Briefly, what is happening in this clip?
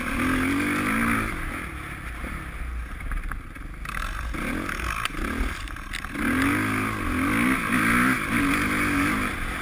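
Dirt bike engine, heard from the rider's own bike, revving up and falling back repeatedly as it is ridden through snow, with a steady rushing noise over it.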